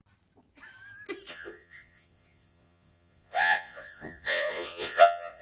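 People laughing: a brief laugh about a second in, then a pause, then louder bursts of laughter in the second half.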